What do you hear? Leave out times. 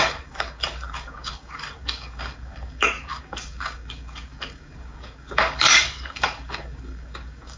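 Close-miked chewing of fried catfish, its crisp breaded coating crunching, with many small scattered mouth clicks.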